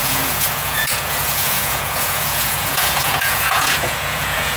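Kitchen prep work: scattered sharp clicks and clatters of utensils, with a cluster of them about three to four seconds in, over a steady low equipment hum.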